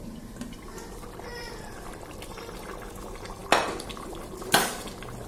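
Pressure cooker lid and pot clanking: three sharp metal knocks in the second half, over a faint bubbling of the just-cooked curry.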